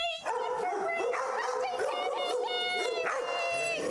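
Puppy whining: a high, wavering whine in the first half second, then louder overlapping whimpers and short yips.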